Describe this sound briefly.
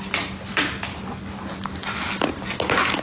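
Basenji sniffing and rooting through a fleece snuffle mat, with irregular sharp crunches as it finds and chews pieces of dry kibble.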